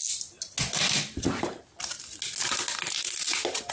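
Paper wrapper crinkling and tearing as hands pull it off a smartphone box, in a string of short rustles and clicks with brief pauses.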